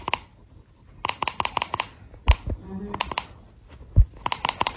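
A clear cup being tapped with the fingers: quick runs of four to seven ringing taps, about five a second, with a pause between runs and a couple of dull knocks in the middle.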